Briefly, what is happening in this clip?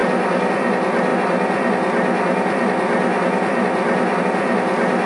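Model diesel locomotive and its cars running steadily along the layout track, with continuous motor and wheel noise.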